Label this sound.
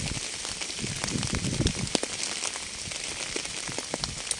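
rain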